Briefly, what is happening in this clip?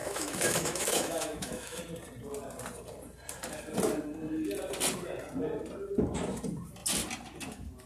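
Hands working electrical wires at an overhead metal junction box: irregular clicks and small knocks scattered throughout.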